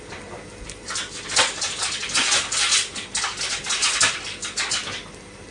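Plastic wrapping crinkling and rustling in irregular bursts for about four seconds, starting about half a second in, as it is handled and pulled open.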